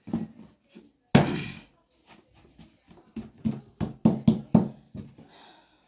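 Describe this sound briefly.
Hands patting and pressing folded croissant dough on a wooden table: a run of soft thumps and knocks.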